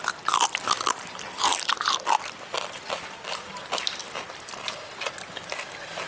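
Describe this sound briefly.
People eating with their hands from a shared tray of rice and grilled fish.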